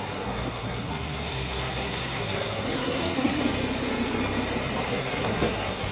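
Lima OO gauge Crab 2-6-0 model locomotive running with its coaches: a steady hum from the motor bogie in its tender, with a few light clicks from the wheels on the track. It runs smoothly after a service of its motor.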